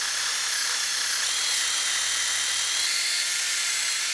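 Makita cordless drill spinning a wire wheel brush against a steel plate, scrubbing slag and loose spatter off MIG weld beads. Steady high motor whine over a harsh, scratching hiss of wire bristles on metal.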